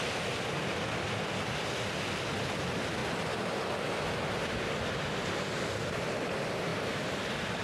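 Sea surf washing on the shore, mixed with wind: a steady, even rush.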